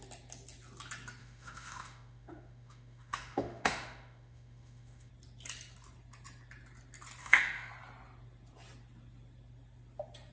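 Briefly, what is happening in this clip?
Eggs being cracked and their shells pulled apart over a small glass bowl.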